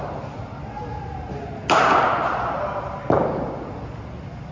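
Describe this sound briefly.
Sharp knocks of a cricket ball being struck and bouncing in an indoor hall.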